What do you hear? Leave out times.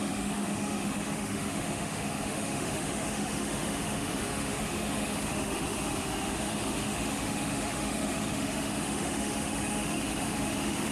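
New Holland TC5070 combine harvester running while cutting alfalfa: a steady engine and threshing drone that grows louder as the machine comes closer.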